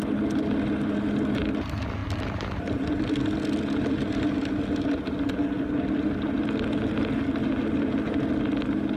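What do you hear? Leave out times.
Ride-on miniature train running along its track.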